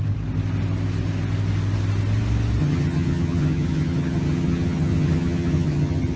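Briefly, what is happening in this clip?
Regal 2500 boat's engine running under way.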